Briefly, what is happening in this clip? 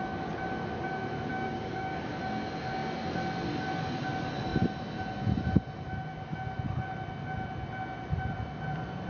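Railway level-crossing warning bell sounding continuously, a steady high tone with overtones, over a low rumble.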